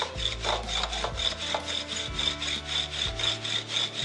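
Wooden rolling pin rolling paratha dough thin on a flour-dusted marble counter: a rubbing sound in quick back-and-forth strokes, about three a second.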